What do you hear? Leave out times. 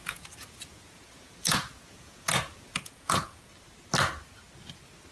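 Glossy pearly-white slime squeezed and pressed by hand, giving sharp clicking pops as air pockets in it burst.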